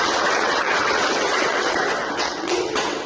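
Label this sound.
applause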